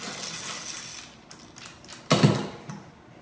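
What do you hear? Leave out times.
Egg-beater hand drill boring a hole through a pine stretcher.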